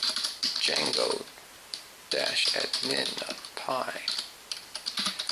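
Computer keyboard typing in short runs of quick keystrokes, with low mumbled speech between them.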